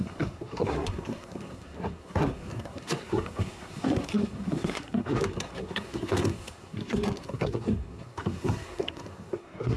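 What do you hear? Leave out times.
Water slapping against the hull of a small boat as it rocks, with irregular thumps and wind buffeting the microphone.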